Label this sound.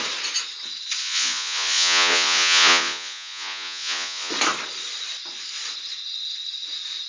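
mosquito net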